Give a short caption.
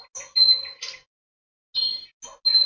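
Birds chirping and whistling.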